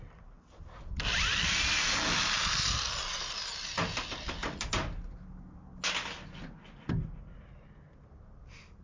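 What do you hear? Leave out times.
Cordless drill fastening solar racking rails.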